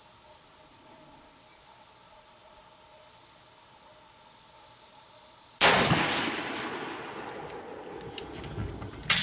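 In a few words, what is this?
rifle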